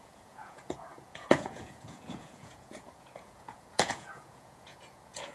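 Cardboard box being handled and tipped on a glass tabletop during unboxing: two sharp knocks, about a second in and about three and a half seconds in, among softer cardboard rustling, scraping and light clicks.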